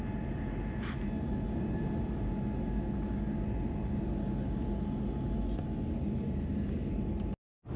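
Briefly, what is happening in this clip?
Jet airliner's turbofan engines at takeoff power, heard inside the cabin through the takeoff roll and climb-out as a loud steady roar with a held low drone.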